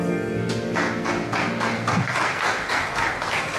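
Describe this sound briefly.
A jazz band's final held chord.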